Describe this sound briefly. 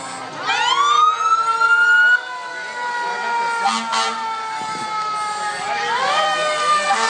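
Fire vehicle sirens.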